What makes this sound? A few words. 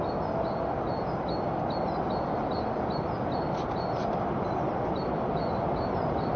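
bird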